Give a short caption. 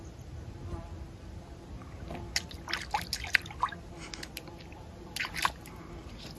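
Golden retriever lapping water at a lake's shallow edge.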